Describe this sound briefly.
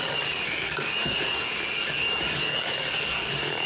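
Electric hand mixer running steadily, its beaters working crushed Oreos into cream cheese in a bowl, with a high motor whine.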